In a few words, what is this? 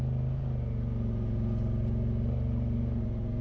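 UTV engine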